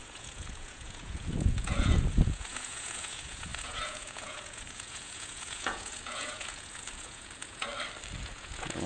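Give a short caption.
Bacon, sausage patties and hash browns sizzling steadily on a hot steel flat-top griddle.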